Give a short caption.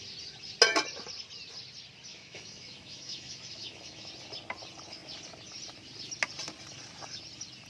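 Chickens clucking now and then over a steady high-pitched hiss.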